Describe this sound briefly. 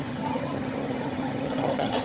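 Samsung inverter refrigerator compressor running with a steady hum while it is charged with refrigerant.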